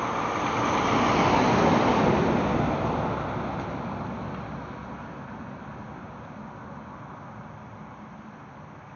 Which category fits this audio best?
Sound effects > Vehicles